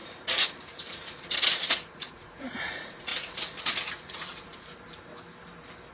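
Clear plastic stamp sheet being handled, with stamps peeled off it: a few short bursts of crinkling and small clicks about half a second in, around two seconds in and again around three to four seconds in.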